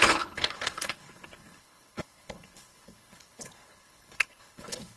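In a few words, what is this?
dough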